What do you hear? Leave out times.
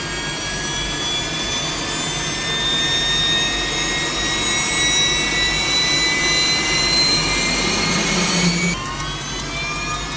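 Jet-engine spool-up whine with a steady low rumble underneath, climbing steadily in pitch.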